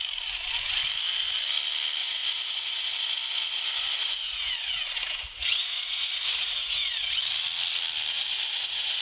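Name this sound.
rotary hammer drill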